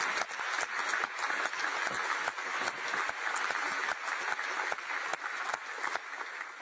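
Applause from the members of the House, many people clapping together. It thins out and dies down near the end.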